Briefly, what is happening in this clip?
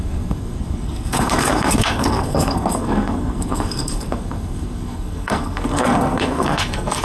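A small plastic ball clattering and rolling around a plastic circuit track as a cat bats at it, in three spells of rapid rattling and clicking.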